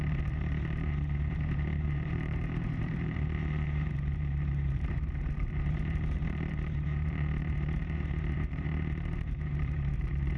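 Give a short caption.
KTM 990 Adventure R's V-twin engine running at fairly steady riding revs, with only small changes in pitch.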